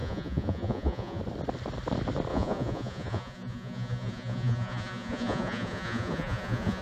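Wind buffeting the microphone over the drone of an ATR 72-600's twin turboprops at takeoff power as it rolls down the runway. From about three and a half seconds in, a steady low propeller hum comes through clearly for a couple of seconds.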